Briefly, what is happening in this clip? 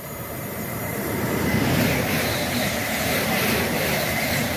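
Two coupled Class 350 Desiro electric multiple units passing through at speed.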